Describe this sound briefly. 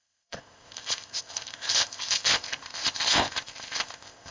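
Trading cards being handled and flipped through by hand, with crisp clicks and the crinkle of pack wrappers.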